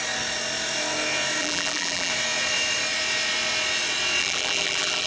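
Electric abrasive cut-off saw grinding through a steel beam: a steady, high-pitched grinding screech of the disc on the metal over the hum of the motor.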